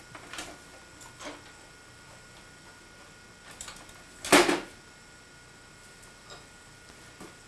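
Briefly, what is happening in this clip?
Hammer striking a VCR's casing: a few light taps.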